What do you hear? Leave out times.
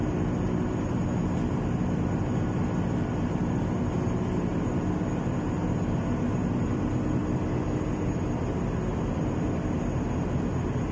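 Tug boat's engines running, a steady drone with a low hum.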